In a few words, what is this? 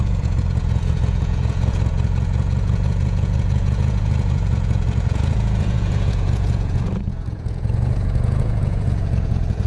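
lawn tractor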